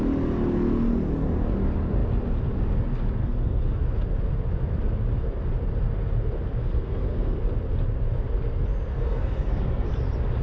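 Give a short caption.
Steady wind rumble on the microphone of a camera moving along a road, with road traffic.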